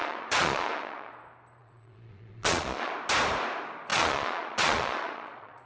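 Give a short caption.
Six pistol shots fired in a reverberant indoor range.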